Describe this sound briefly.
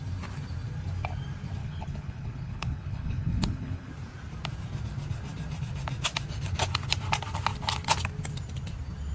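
Kitchen knife scraping and sawing through the neck of a plastic water bottle on a wooden board: scattered clicks of the plastic being handled.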